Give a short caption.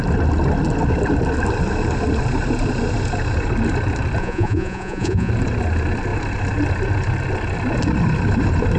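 Underwater sound through a camera housing: a steady low rumble with recurring surges of bubbling and gurgling from a scuba diver's exhalations, and faint scattered clicks.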